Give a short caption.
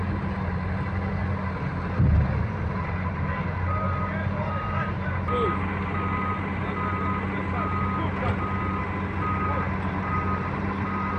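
Wheel loader's diesel engine running steadily.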